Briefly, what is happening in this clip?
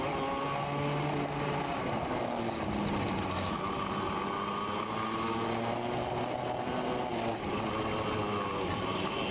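Yamaha 100J two-stroke single-cylinder kart engine on an Arrow racing kart at speed, its pitch dropping and climbing again several times as the kart slows for corners and accelerates out onto the straights.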